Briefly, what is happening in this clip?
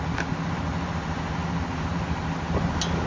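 The dive boat's machinery hums steadily at a constant level, over a wash of noise.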